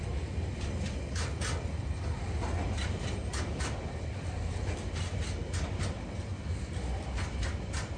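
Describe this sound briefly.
Freight train's container flat wagons rolling past, a steady rumble with irregular clicks and knocks of the wheels over the rail joints.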